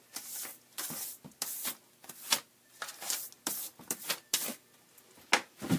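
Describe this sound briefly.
Bristle hand brush sweeping scraps and grit across a tabletop: a series of quick swishing strokes.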